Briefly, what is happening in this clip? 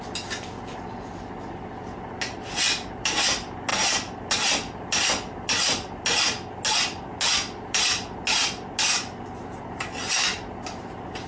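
Hand file sharpening the steel edge of a garden shovel.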